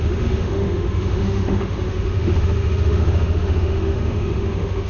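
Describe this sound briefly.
Honda Pioneer 1000-5 side-by-side running at low speed over a rocky trail. Its engine gives a steady deep rumble that rises and falls a little with the throttle, with light knocks and rattles from the body over the rocks.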